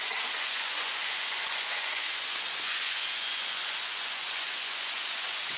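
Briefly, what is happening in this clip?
Steady hiss of rain falling on a cellular polycarbonate roof, heard from inside the enclosure.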